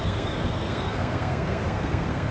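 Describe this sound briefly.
Steady rush of wind and road noise on the microphone of a moving motorbike, with the bike's engine running under it.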